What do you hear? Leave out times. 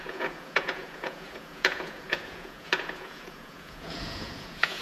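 Steel gearbox parts clicking and knocking against each other and the cast casing as a ZF 16S 221 truck gearbox is assembled by hand, with the shift-fork parts being fitted. Uneven sharp clinks.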